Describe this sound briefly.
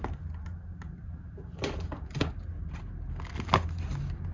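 Plastic packaging being handled and torn open: irregular crinkling and ripping with sharp crackles, coming in spells with short pauses between.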